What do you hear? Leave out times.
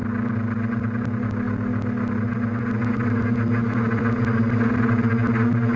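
DJI F550 hexacopter's six electric motors and propellers humming steadily in flight, heard from the onboard camera.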